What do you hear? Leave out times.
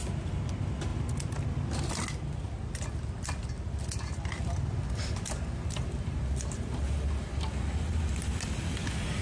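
Kitchen scissors snipping through blue swimming crab shell: a scatter of short sharp clicks and snips.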